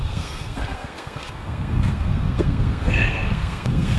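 Wind buffeting the microphone outdoors in the snow: a loud, irregular low rumble.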